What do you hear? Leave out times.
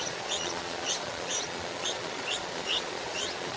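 Bulbul nestlings begging.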